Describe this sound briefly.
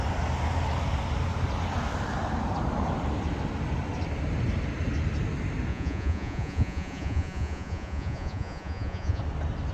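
Wind buffeting the microphone outdoors: a low, uneven rumble.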